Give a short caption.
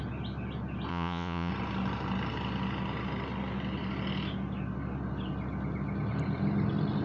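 Outdoor background of small birds chirping over a steady low hum.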